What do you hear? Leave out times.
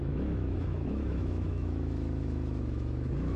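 Honda Africa Twin CRF1100 DCT's parallel-twin engine under off-road riding, revving up and down as the throttle opens and closes.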